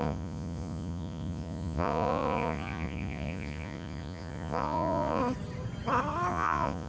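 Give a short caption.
Domestic cats mating, the mounted cat yowling.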